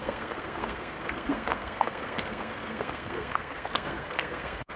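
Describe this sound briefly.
Close-up eating sounds: fingers mixing rice and chicken curry on a steel plate, with scattered small wet clicks and smacks.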